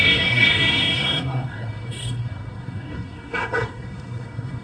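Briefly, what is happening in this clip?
Vehicle horns honking over road traffic noise: two short toots.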